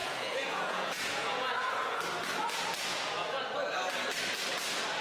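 Boxing gloves smacking against focus mitts: several sharp slaps spread through a padwork combination, with voices in the background.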